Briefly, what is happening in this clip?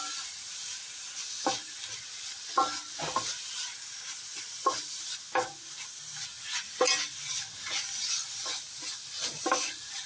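A spoon stirring fried spinach and spices in an aluminium pot, knocking and scraping against the pot's sides in irregular taps over a faint sizzle of frying.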